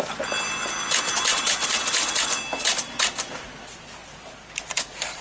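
Portable manual typewriter being typed on: keys striking in an irregular run of sharp clacks, thinning out a little past halfway, then a few more strokes near the end.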